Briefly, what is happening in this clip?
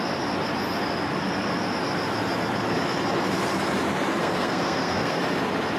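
Insects trilling steadily at a high pitch over a constant rumbling background noise.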